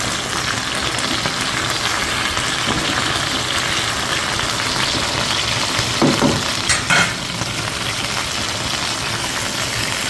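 Chicken breasts sizzling and spitting in hot oil in a grill pan. The meat's water has not yet cooked off, so the oil spatters. A quick cluster of four sharper, louder sounds comes a little past halfway.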